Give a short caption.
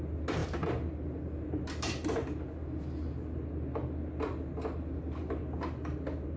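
Irregular clicks and knocks of a screwdriver working screws out of an embroidery machine's plastic casing and the casing being handled, over a low steady hum.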